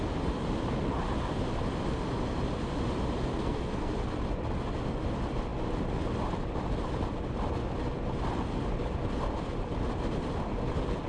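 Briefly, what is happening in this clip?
Heavy wind noise on the microphone over the steady running of a Suzuki Burgman 125 scooter's single-cylinder engine at cruising speed on the highway, with a faint steady drone that comes and goes.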